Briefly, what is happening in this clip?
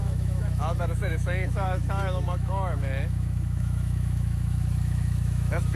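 Chevy Ecotec four-cylinder engine idling steadily in an open tube-frame car, a low, even hum from its short side-exit muffler, with voices chatting over it.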